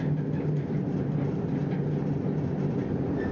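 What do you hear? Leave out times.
Helsinki city tram running along its street track, heard from on board: a steady motor hum over rolling rail noise, with faint high squeals now and then.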